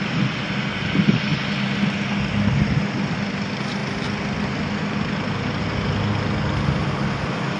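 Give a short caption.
A steady low hum under a constant even rushing noise, with no distinct events.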